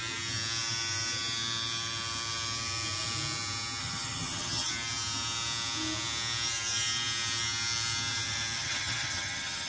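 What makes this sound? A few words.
beard trimmer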